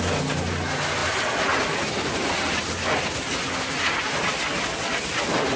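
High-pressure water jet from a pressure-washer lance spraying the steel underside of a dump truck's tipper bed and hydraulic lift cylinder: a steady hiss and spatter of water on metal that swells and fades as the jet moves. A low hum underneath stops about a second in.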